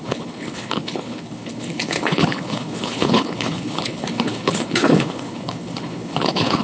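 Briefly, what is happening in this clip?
Hand-handling of wires, alligator-clip test leads and small crimp terminals on a cloth-covered bench: scattered clicks and rustles with a few louder knocks.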